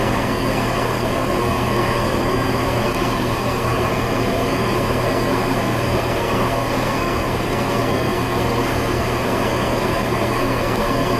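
A fan motor running with a steady low hum and an even hiss.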